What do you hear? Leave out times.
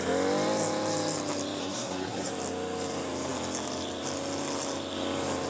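Petrol brush cutter running as it cuts grass.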